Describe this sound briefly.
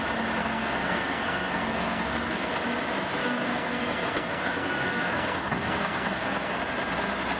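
Wheel loader's diesel engine running under load as it works, its pitch rising and falling.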